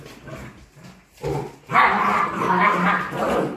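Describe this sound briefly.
55-day-old Polish Hunting Dog puppies barking in play.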